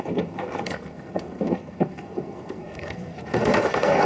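A few faint taps and knocks, then about three and a half seconds in a skateboard clatters loudly against the ground and its wheels roll on steadily.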